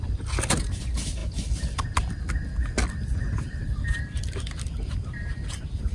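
Rustling and scattered small clicks and snaps of leaf litter and twigs being handled or stepped on while mushrooms are picked, with two short high chirps about three and a half and five seconds in.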